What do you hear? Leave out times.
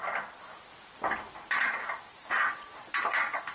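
An adjustable wrench clinks against the nuts and bolts on a patio heater's thin metal pole and base as the nuts are tightened. It makes a run of sharp metallic clinks, each ringing briefly.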